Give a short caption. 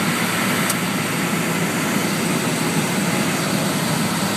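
Piper Tomahawk's four-cylinder Lycoming engine and propeller droning steadily, heard from inside the small cabin.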